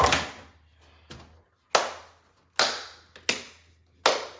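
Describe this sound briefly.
Sharp clacks and knocks of model train track sections being handled, knocked together and set down.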